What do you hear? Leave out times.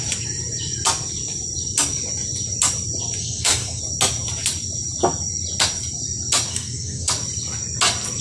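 Machete blade chopping at a bamboo pole.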